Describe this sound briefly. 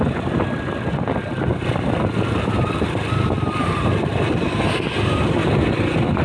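Steady rumble of a moving road vehicle's engine and tyres.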